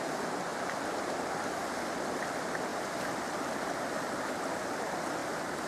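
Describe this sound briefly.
A shallow rocky river rushing over boulders.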